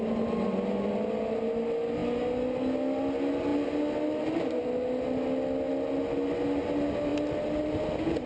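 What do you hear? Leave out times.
Race car engine heard onboard at racing speed, its pitch climbing and falling several times as it accelerates and slows through the corners, with wind rushing over the microphone.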